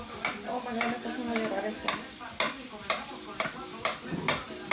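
Chef's knife chopping an onion, the blade knocking on a granite board in sharp, even strokes about twice a second.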